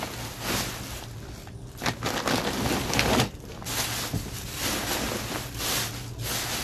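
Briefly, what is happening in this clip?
Thin plastic bags and a woven plastic bag crinkling and rustling as hands open, fold and rummage in them, an irregular run of crackles.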